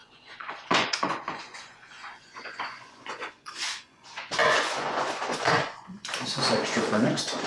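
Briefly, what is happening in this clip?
Scissors snipping through thin plastic sheeting in a run of short clicks.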